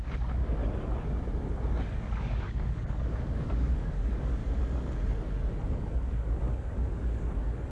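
Wind buffeting the microphone over a steady low rumble, the sound of riding a Backfire Ranger X2 all-terrain electric skateboard.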